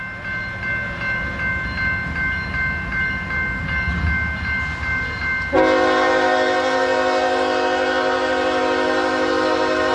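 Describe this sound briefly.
Diesel locomotive air horn sounding the grade-crossing signal, a chord of several notes.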